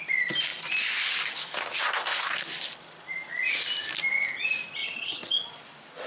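Paper rustling as the pages of an instruction booklet are turned. A songbird sings two runs of short whistled notes, one at the start and one about three and a half seconds in.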